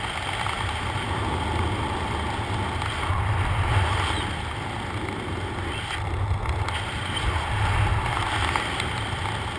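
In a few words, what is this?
wind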